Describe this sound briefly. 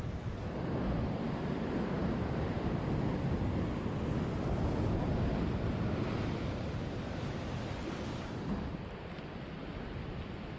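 Ocean surf washing over a rocky shore, mixed with wind rumbling on the microphone.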